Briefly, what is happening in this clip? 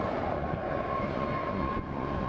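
Thai Airways Boeing 777's twin turbofan engines at climb power as the jet passes overhead just after takeoff.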